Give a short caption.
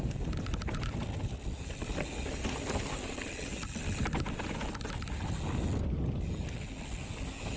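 Wind buffeting an action camera's microphone along with the steady rush of a mountain bike's tyres on a dirt trail, broken by scattered knocks and rattles from the 2022 Giant Trance X 29 on a fast descent.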